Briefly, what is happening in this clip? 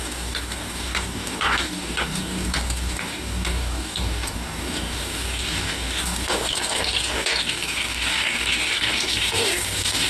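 Minced garlic sizzling in hot cooking oil in a wok.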